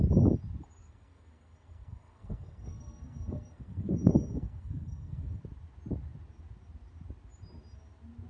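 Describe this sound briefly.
Diesel dump truck engines working on a steep dirt haul road, a low rumble throughout.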